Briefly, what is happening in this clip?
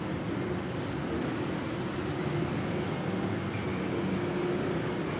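Steady rumble of passing vehicles.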